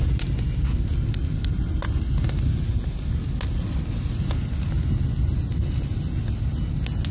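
Wood fire crackling in a fire ring, with sharp pops at irregular intervals, about one a second, over a steady low rumble.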